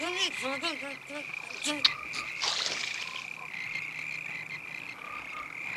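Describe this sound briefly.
A chorus of frogs calling.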